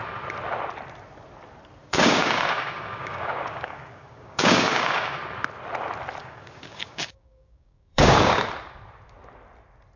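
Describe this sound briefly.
Zastava M59/66 semi-automatic rifle (7.62×39 mm) firing about fourteen shots at steel targets.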